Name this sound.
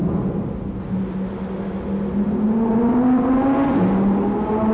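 siren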